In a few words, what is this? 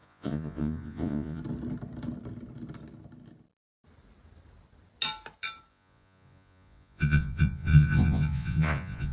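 water beads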